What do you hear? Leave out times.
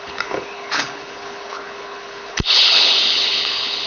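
Metal tube being shifted and set on a steel welding table: scrapes and light metal clinks over a steady hum.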